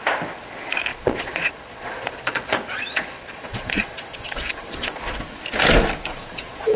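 Footsteps and small knocks of someone walking through a house, then a door handled with a loud knock about six seconds in. A steady humming tone starts near the end.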